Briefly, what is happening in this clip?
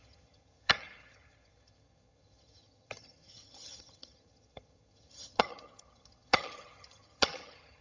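A wooden log used as a mallet knocking down onto the chamfered top of a wooden stake, driving it into the ground.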